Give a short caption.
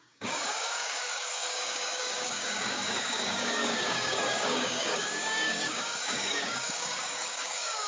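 Power drill in a drill stand boring into a plywood disc with a Forstner bit.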